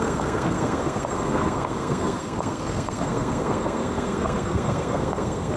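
Wind buffeting the camera's microphone: a steady rushing rumble.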